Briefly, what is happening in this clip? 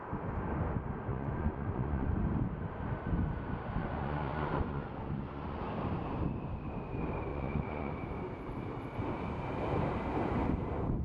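Airbus A330 airliner's jet engines whining, their pitch falling slowly as it passes low, under loud gusting wind rumble on the microphone.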